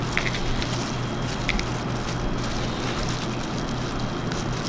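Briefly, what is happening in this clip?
Food-stall work sounds over a steady low hum.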